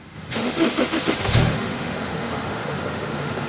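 Mercedes-Benz Sprinter T1N diesel engine cranked over by the starter with a quick even rhythm, catching about a second in and settling into a steady idle.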